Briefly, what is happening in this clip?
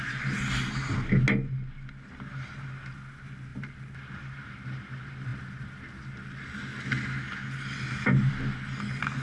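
Ice hockey play: skate blades scraping and carving on the ice.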